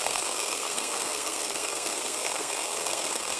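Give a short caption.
Electric hand blender with a chopper bowl attachment running steadily at full speed, grinding crisp toasted tilapia pieces into fine crumbs.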